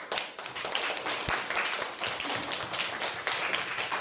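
A class of children applauding: many overlapping hand claps, kept up steadily.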